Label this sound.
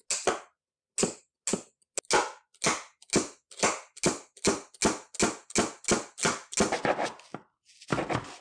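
hammer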